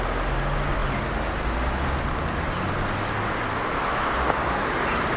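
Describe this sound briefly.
Road traffic: a motor vehicle passing.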